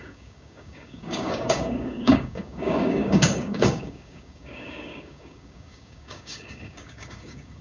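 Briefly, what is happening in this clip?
Wallets being handled in a drawer: quiet, irregular taps and clicks as leather and metal card wallets are touched, lifted and set back down, with a few short rustles.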